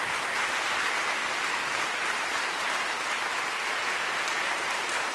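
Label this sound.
applause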